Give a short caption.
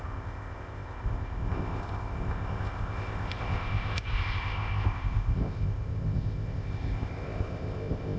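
Wind buffeting the microphone of a camera riding along on a Stromer ST2 speed e-bike, a loud, steady low rumble of rushing air.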